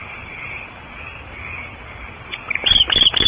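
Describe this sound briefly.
Barn owls making harsh, rasping calls in the nest box.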